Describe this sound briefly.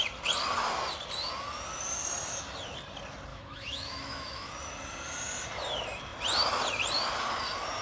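Tamiya TT02T Sand Shaker RC truck's electric motor and gears whining, the pitch sweeping up and down again and again as it speeds up and slows, over a rush of tyres on asphalt.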